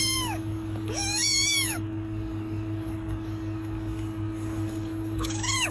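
A British Longhair kitten meowing three times in a high pitch, each call rising and then falling. The second meow is the longest and loudest, about a second; the last, near the end, is short.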